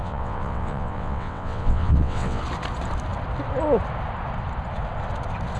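Dog's paws pounding the turf as an English Pointer gallops past, over a low rumble of wind on the microphone. A loud thump comes about two seconds in, and a short pitched call a little before the two-thirds mark.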